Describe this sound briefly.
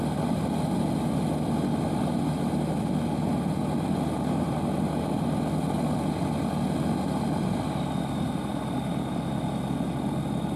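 FK9 ultralight's propeller engine running steadily at low revs.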